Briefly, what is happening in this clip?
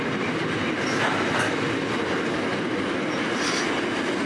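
Loaded container flat wagons of a long freight train rolling past steadily, their wheels and bogies making a continuous rumble on the rails.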